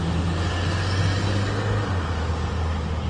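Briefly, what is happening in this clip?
A motor vehicle passing close by.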